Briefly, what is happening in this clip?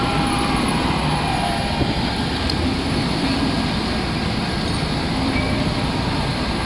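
Fire department emergency sirens over the steady running of idling fire apparatus.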